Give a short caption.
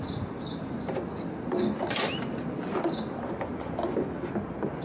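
Hard plastic knocks and clacks from a car's air filter box being fitted into the engine bay and its cover pressed into place.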